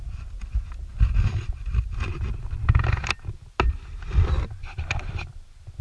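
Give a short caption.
Rustling, scraping and sharp knocks of a climbing harness, slings and carabiners being handled right against the camera, over a low, uneven rumble.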